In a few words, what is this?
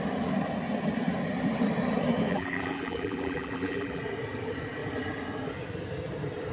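gas torch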